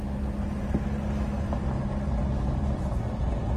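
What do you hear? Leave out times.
A 4WD driving, with its engine running steady under a low road and tyre rumble.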